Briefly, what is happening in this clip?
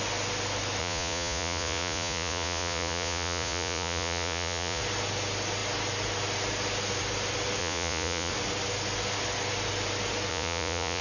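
CNC milling machine engraving a metal roller die turned on a rotary chuck, its spindle and cutter running under flowing coolant: a steady machine hum with a thin high whine and hiss.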